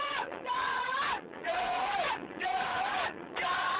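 A group of voices chanting loudly in drawn-out shouts, about one a second.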